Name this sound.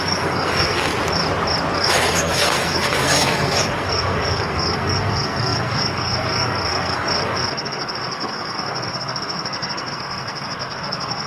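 insect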